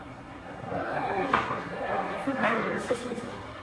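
Low, quiet voices talking in a large room, with a couple of light knocks or clicks.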